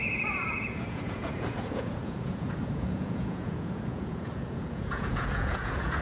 Mogimachi, Nagasaki, Nagasaki Prefecture, Japon - Chime
Few hours after Chaba typhoon in Mogi.